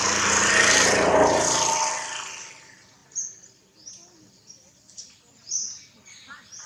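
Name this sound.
birds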